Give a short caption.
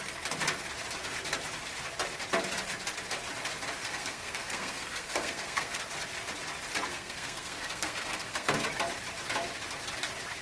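Rain on a tin roof: a steady patter with irregular sharper drops striking the metal, and a bird calling in the background.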